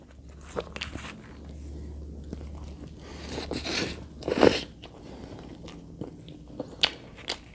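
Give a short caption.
Close-miked eating of chicken pizza: crisp crust biting and crunching in many short, sharp crackles between chewing.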